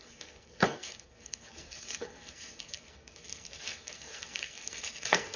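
A small cardboard box being pulled open by hand: cardboard crinkling and rustling, with a sharp snap about half a second in and another, weaker one near the end.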